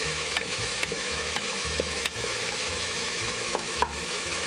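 Sliced red onions and garlic sizzling in hot oil in a pressure cooker pot, being sautéed and stirred with a wooden spatula. The spatula gives several short scrapes and taps against the pot over a steady sizzle.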